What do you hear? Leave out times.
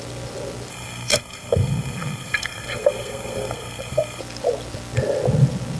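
Muffled underwater water sounds as a diver moves: low sloshing and bubbling surges a few times.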